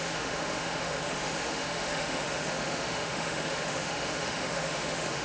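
Steady mechanical drone with a constant hiss: the pump of a street-washing hose running while a high-pressure water jet sprays the road.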